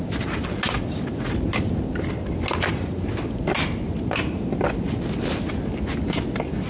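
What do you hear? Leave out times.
Small axe chopping a stick of wood.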